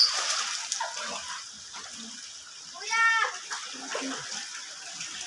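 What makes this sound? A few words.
water splashing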